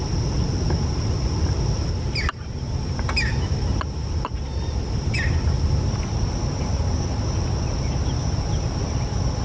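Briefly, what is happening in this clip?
Steady insect chirring in one high, even tone over a constant low rumble.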